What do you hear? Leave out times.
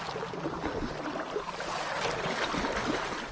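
Shallow river water babbling and splashing close to the microphone.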